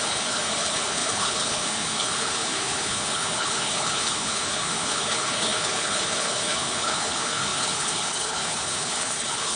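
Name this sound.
band saw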